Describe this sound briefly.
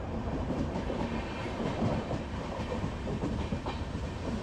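Pallavan Superfast Express passenger coach running along the track, heard from inside the coach. The rumble of wheels on rail is steady, with sharp clicks as the wheels pass over rail joints.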